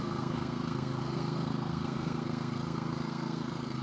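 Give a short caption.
VARI two-wheel walking tractor's engine running steadily as the machine is driven along, slowly fading as it moves away.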